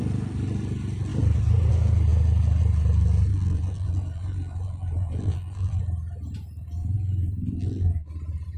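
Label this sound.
motorcycle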